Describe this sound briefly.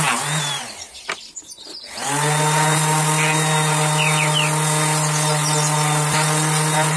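Electric random orbital sander running steadily as it sands small wooden boards, a constant whirring hum.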